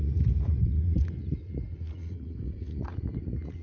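Low rumble of wind on the microphone, with a few knocks and thumps in the first second and a half.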